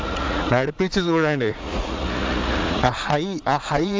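KTM 390 Adventure's single-cylinder engine running at low speed on beach sand, under steady wind noise on the microphone. A man's voice comes in twice over it.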